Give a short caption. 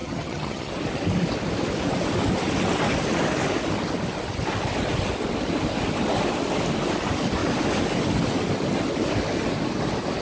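Sea waves washing and breaking around shoreline boulders in repeated surges, with wind buffeting the microphone.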